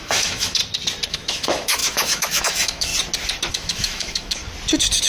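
Tibetan mastiff puppies' claws clicking on ceramic floor tiles as they walk. A quick, irregular patter of sharp clicks that grows denser and louder near the end.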